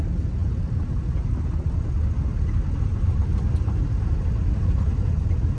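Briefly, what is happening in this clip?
Steady low rumble of a car's engine and road noise heard inside the cabin while driving.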